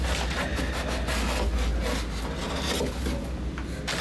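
Cardboard boxes scraping and rubbing against each other as a smaller box is pulled out of a larger one, with a couple of sharper knocks near the end.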